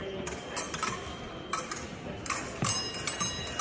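Épée blades clashing: a run of sharp metallic clinks and clacks, one of them ringing on for about a second near the end.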